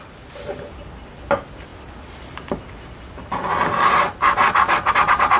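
A scratch-off lottery ticket being scratched with a round handheld scratcher tool. It is quiet at first apart from a couple of faint clicks. From just past halfway come rapid repeated rasping strokes as the coating is scraped off the winning-numbers panel.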